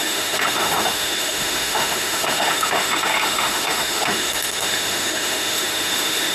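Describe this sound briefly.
Scattered metal clicks and clinks as a lathe's milling attachment and tool holder are adjusted by hand and with an open-end wrench.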